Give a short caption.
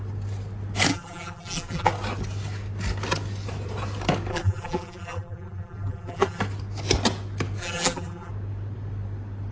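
A cardboard box of small nail-polish bottles being opened and handled, the bottles clicking and knocking against each other and the clear acrylic shelving in an irregular run of sharp clicks, over a steady low hum.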